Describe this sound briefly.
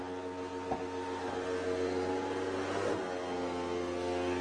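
Hoover WindTunnel upright vacuum cleaner running loud on carpet, its motor whine steady but bending in pitch now and then as the head is moved and the airflow changes.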